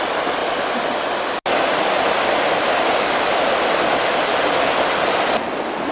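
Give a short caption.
Steady rushing of waterfalls pouring down rock into a pool.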